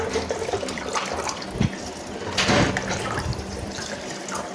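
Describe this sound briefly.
Water dripping and trickling from a wire-mesh skimmer full of boiled genjer back into an aluminium wok of cooking water.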